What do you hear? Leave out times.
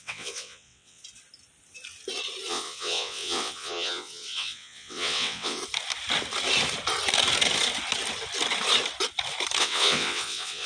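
Crushed Oreo biscuit powder being mixed into a milk and sugar batter.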